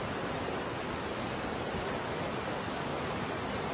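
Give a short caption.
Floodwater rushing down a street, a steady, unbroken rush of water.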